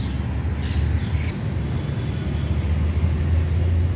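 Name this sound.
ambient noise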